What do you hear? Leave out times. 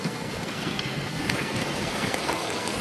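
Model train running on the layout's track: the electric motor and wheels give a steady rumbling whir.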